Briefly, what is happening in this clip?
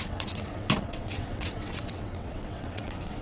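Small hard-coated chocolate candies clicking as they are fed into a plastic candy tube.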